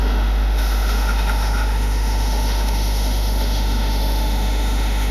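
Espresso machine pump running with a steady low hum while a shot is pulled through a bottomless portafilter fitted with a pressurized basket.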